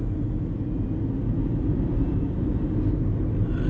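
Steady low rumble of a car driving along, with engine and road noise heard from inside the cabin.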